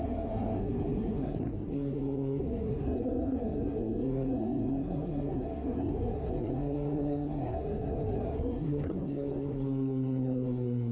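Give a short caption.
BMW S1000RR's inline-four engine and exhaust under way, its note climbing and dropping several times as the bike pulls through traffic.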